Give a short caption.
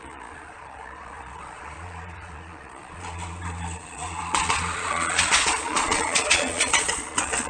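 PT INKA 8000-class diesel-hydraulic multiple unit (set 8002) approaching and passing close by: a low diesel engine drone grows louder.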